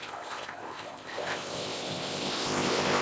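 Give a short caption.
Small Black Sea waves breaking and washing up a sandy shore.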